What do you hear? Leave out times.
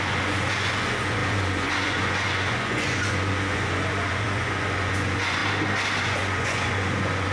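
Steady low hum of workshop machinery, with short bursts of rustling from cut fabric cuff pieces being handled and shuffled on the table.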